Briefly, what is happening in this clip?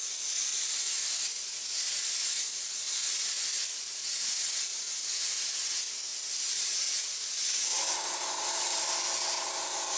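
Airbrush spraying black paint onto the masked sunglasses lenses: a loud, high air hiss that swells and fades in short repeated strokes.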